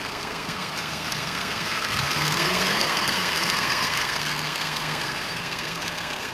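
Large-scale garden-railway model diesel locomotive hauling a short string of small wagons along the track: its motor and wheels on the rails grow louder as it passes close about two and a half seconds in, then fade as it runs away.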